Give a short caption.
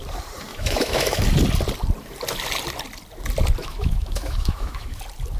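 Wind buffeting the microphone in uneven gusts.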